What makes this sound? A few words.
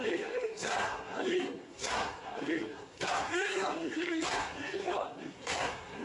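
chest-beating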